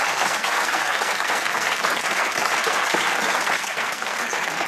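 A roomful of people applauding steadily, easing slightly near the end.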